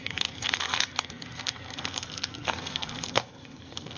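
Thin plastic packaging crinkling and rustling as it is handled, with scattered sharp clicks and a louder snap about three and a half seconds in.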